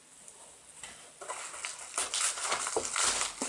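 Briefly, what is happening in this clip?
Padded paper mailer being torn open and handled.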